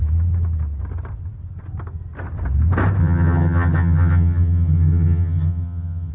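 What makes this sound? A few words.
snowplow truck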